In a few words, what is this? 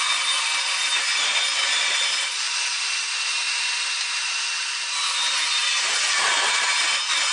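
table saw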